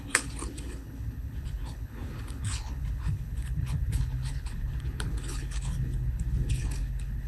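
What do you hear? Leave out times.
Small pointed paper snips cutting cardstock: a run of faint, irregular snips as the blades close, over a faint low hum.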